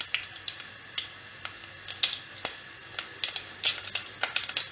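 Mustard seeds and urad dal frying in hot oil: a light sizzle with many irregular sharp pops and crackles as the mustard seeds splutter, the sign that the tempering oil is hot and the seeds are done. The sound cuts out for a moment near the end.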